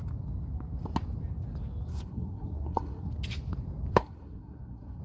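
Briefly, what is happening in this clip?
Tennis rally on a hard court.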